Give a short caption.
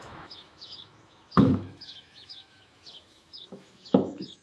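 Small birds chirping on and off throughout.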